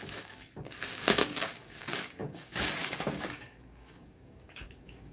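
Bubble wrap crinkling and rustling in irregular handfuls as it is pulled and pressed around a sewing machine, dying away near the end.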